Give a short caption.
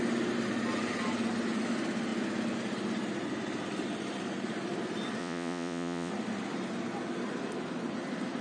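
Steady city background noise, a continuous hum of distant traffic with faint, indistinct voices mixed in.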